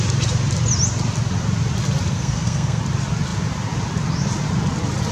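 Steady low outdoor background rumble with no clear source, and one short high chirp about half a second in.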